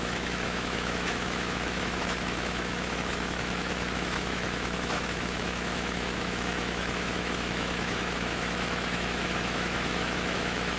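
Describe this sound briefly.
Single-engine piston airplane's engine and propeller running steadily at low taxi power, heard from inside the cockpit.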